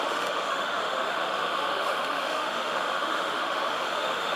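Blower fan forcing air through a duct into a homemade melting furnace: a steady rushing hum that does not change. A few faint clinks of a metal spoon skimming dross from the molten lead come near the start and again about two seconds in.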